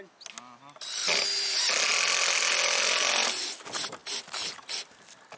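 Cordless drill driving a screw into OSB roof sheeting, one loud continuous run of about two and a half seconds that starts a little after half a second in, followed by a few light knocks and clicks.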